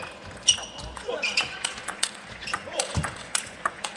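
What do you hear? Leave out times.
Table tennis ball bouncing and clicking between points, with short sneaker squeaks on the court floor and voices in the hall.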